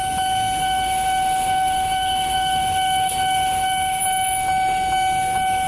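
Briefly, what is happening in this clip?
Railway level-crossing warning alarm sounding one steady tone over the low rumble of a commuter train passing and idling motorbikes and cars.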